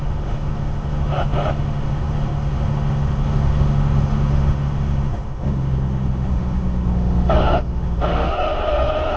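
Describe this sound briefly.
Heavy diesel semi-truck engine running, heard from inside the cab as a steady low drone.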